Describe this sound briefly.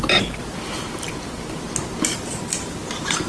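Metal fork and spoon clinking and scraping on a ceramic plate while twirling spaghetti: scattered light clinks.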